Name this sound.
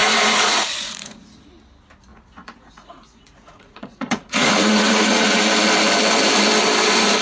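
power tool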